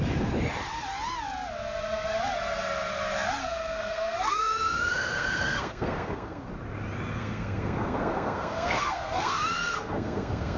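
4-inch FPV quadcopter's brushless motors whining. The pitch holds with small blips, then climbs sharply and drops away twice, about four and nine seconds in, as the throttle is punched and cut. A rushing noise fills the gaps.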